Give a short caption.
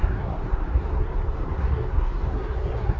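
Wind rumble on a bicycle-mounted action camera's microphone while riding, with a faint steady hum underneath.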